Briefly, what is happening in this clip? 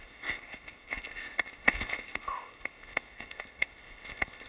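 Mountain bike riding fast down a rocky dirt singletrack: tyres rolling over dirt and stones with a low rumble, and the bike's chain and parts rattling and clicking irregularly the whole way.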